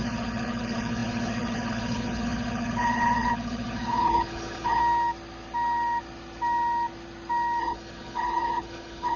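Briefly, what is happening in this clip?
JCB 3TS-8T Teleskid compact track loader's 74-horsepower diesel engine running as the machine backs up.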